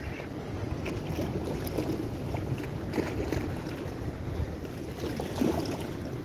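Sea swell washing and splashing against shoreline rocks, with wind buffeting the microphone and a few short knocks and splashes.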